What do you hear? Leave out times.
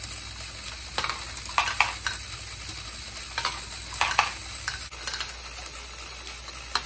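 LEGO Great Ball Contraption rotating-platform module running: a steady high whir from its motor and gearing.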